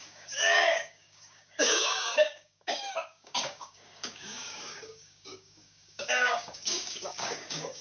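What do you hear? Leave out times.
A man coughing and retching in repeated harsh bursts with short gaps between them: a gag reaction to swallowing a foul drinking-dare concoction that includes cat food.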